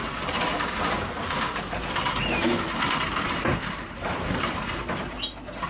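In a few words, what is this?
canary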